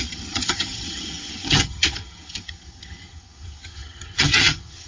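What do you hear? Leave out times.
Handling knocks and thumps: a sharp knock as the access panel at the base of the bed is set in place.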